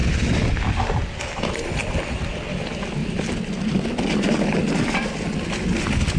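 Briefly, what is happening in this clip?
Mountain bike rolling down a rough dirt and stone trail: tyre noise and the bike rattling with many sharp clicks and knocks, under wind noise on the microphone.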